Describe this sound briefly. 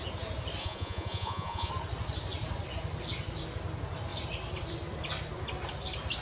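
Wild bird calls: two bursts of loud, rapid chirps, each a quick run of notes sweeping downward in pitch.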